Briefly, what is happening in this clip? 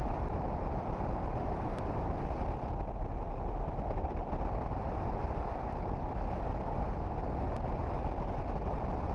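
Loud, steady wind roar buffeting a hang glider's keel-mounted camera microphone in flight.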